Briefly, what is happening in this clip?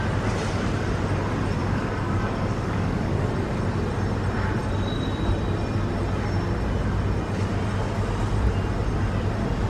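Steady outdoor background noise like distant traffic, with a constant low hum. A few short, thin high chirps, typical of small birds, sound at intervals throughout.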